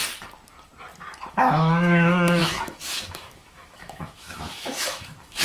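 Two dogs, a Pharaoh Hound and a Rhodesian Ridgeback, play-fighting: a short huff, then one long, even-pitched moaning growl of about a second, followed by sharp huffs and snaps as they mouth at each other.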